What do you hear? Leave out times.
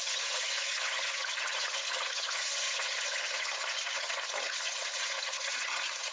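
Pieces of fish frying in hot, foaming oil in a wok: a steady sizzle full of fine spattering pops.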